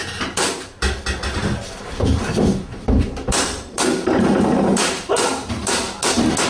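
Airsoft pistol shots: a string of sharp cracks, about two a second and irregularly spaced, in a small echoing stairwell.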